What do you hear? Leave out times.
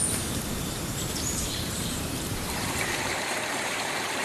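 Outdoor winter ambience.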